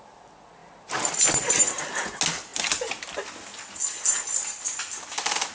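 A dog scrambling off a bed and trotting across a wooden floor: a quick jumble of knocks, rustles and claw clicks that starts about a second in.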